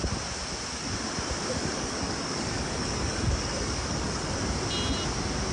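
Steady rush of a fast, shallow mountain river running over rocks, with wind buffeting the microphone in a few low thumps.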